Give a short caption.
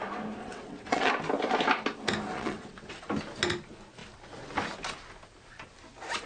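Rummaging through office cabinets: drawers and cabinet doors opening and closing.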